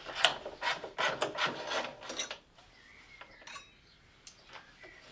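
A ratchet with a 10mm socket clicking rapidly as it undoes the battery hold-down bracket bolt, for about three seconds; then it goes much quieter, with only a few faint clicks as the loosened bolt is handled.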